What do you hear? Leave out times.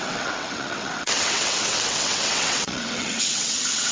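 CNC vertical machining centre milling a metal core plate with an end mill under coolant spray: a steady machining noise with a faint high whine in parts. The sound changes abruptly several times where the clips are spliced.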